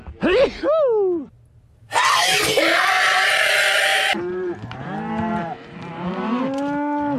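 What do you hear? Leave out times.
A herd of cows and calves mooing over and over, many overlapping calls.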